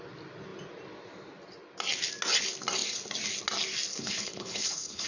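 A spatula stirring and scraping dry lentils around a metal kadai as they dry-roast: a rough, rattling scrape of grains against the pan that starts suddenly about two seconds in and keeps going.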